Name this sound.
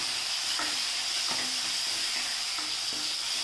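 frying pan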